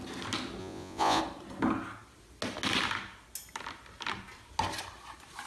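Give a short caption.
Wire dish rack and plastic parts being handled on a wooden table: irregular knocks, clicks and rattles as the metal rack is set onto a plastic drip tray and a plastic utensil cup is fitted to its side.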